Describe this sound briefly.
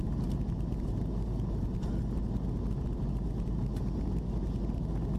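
Steady cabin roar of an Airbus A330-300 in its climb after takeoff, engine and airflow noise heard from a window seat.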